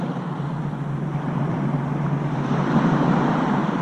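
Surf breaking and washing up a sandy beach, one wave surging loudest about three seconds in. A steady low hum runs underneath.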